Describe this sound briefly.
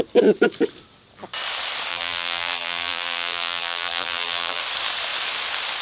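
Rooster clucking.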